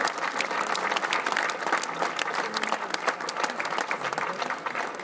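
Crowd applauding, many hands clapping at once and easing off slightly toward the end.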